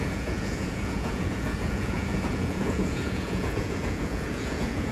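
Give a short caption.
GE GEU-40 diesel-electric locomotive passing at speed.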